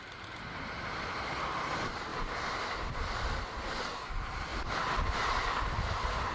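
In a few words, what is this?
diesel train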